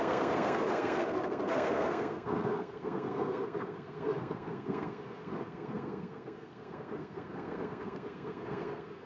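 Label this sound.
wind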